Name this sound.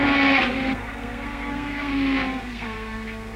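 race car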